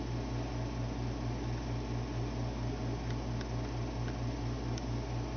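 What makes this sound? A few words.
hum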